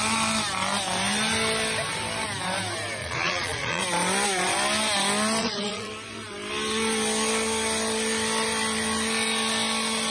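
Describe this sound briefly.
Gas chainsaw revving again and again, its pitch sweeping up and dropping back several times.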